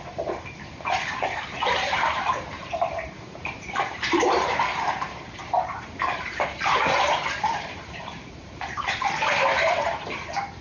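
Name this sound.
bath water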